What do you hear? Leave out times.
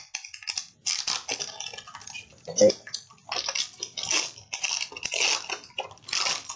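Foil wrapper of a Pokémon card booster pack crinkling and tearing as it is ripped open by hand, in irregular bursts.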